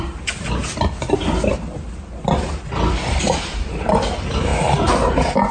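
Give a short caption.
Pigs grunting in a string of short calls.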